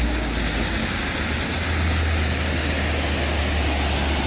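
Steady rush of flowing spring water under a heavy, low rumble of wind buffeting the microphone.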